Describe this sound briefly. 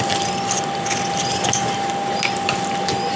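Raw chicken being handled and cut with a knife on a cutting board.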